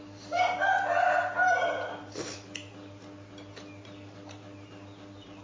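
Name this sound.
rooster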